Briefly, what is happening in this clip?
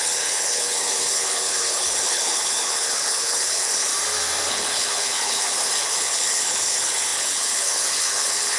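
Festool plunge-cut track saw running steadily along its guide rail, cutting straight across the crooked ends of hardwood floorboards.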